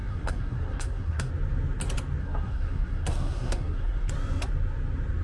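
A repaired remote-controlled unit with small geared motors running under test, working again after its blown fuse was replaced: a steady low hum with a string of sharp clicks as the remote's buttons are pressed and the unit responds, and a short rising whine about halfway through.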